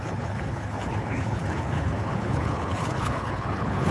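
A small two-wheeler engine running steadily while riding along a road, with wind rushing over the microphone.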